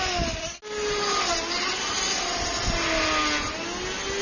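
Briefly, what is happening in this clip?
Handheld rotary tool with a cutting disc cutting through a tinted plastic motorcycle windshield.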